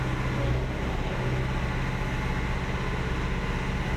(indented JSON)
{
  "title": "berlin: friedelstraße - the city, the country & me: sewer works",
  "date": "2013-08-20 16:29:00",
  "description": "two excavators in action\nthe city, the country & me: august 20, 2013",
  "latitude": "52.49",
  "longitude": "13.43",
  "altitude": "46",
  "timezone": "Europe/Berlin"
}